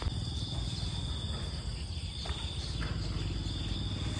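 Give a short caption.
Outdoor rural ambience: a steady high insect drone that pulses on and off, over a low wind rumble.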